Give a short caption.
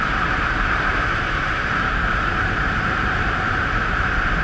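Kawasaki jet ski running steadily at cruising speed: an even engine and jet-pump drone under a strong rushing hiss of wind and water.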